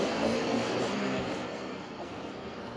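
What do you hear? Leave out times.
A white van pulling away through a crowd, with engine and tyre noise mixed with crowd commotion.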